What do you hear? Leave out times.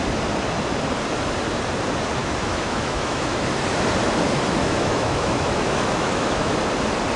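Steady rushing wash of ocean surf on the beach, swelling slightly a few times.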